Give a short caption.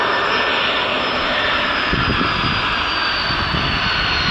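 Twin Pratt & Whitney PW545 turbofans of a Cessna Citation XLS business jet running at taxi power: a steady jet hiss with a thin high whine slowly falling in pitch.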